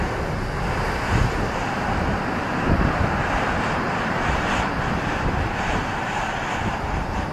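Rough sea surf breaking and washing in around wooden groynes: a steady rush of water that swells through the middle, with wind buffeting the microphone underneath.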